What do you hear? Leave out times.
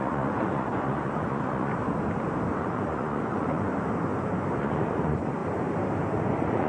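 Steady rushing street traffic noise, even and unbroken.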